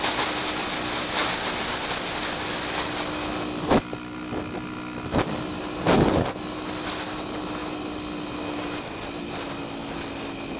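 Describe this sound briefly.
Honda XR200R dirt bike's four-stroke single-cylinder engine running under way, its pitch stepping up and down, with wind rushing over the helmet microphone.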